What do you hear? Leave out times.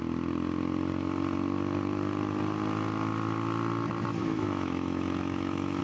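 Royal Enfield Hunter 350's single-cylinder engine through an aftermarket megaphone exhaust, with a bassy note, pulling hard under acceleration.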